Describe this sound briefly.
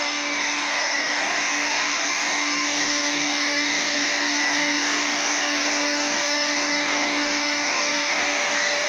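Wood router motor on a CNC gantry running steadily at high speed with a constant whine as its small ball-nose bit makes a finishing pass in wood.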